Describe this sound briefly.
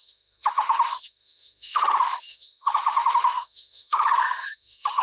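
Taiwan barbet calling.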